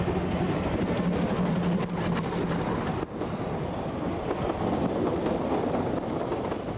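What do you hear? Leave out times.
Narrow-gauge steam locomotive 099 749-4 running under steam, with steady exhaust and running noise.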